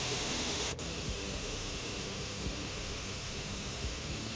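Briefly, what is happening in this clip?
Steady rushing of water pouring over the rock lip of a small waterfall, heard close to the fall.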